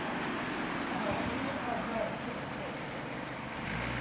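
Steady road traffic noise with a car driving by. Faint distant voices are heard about a second in.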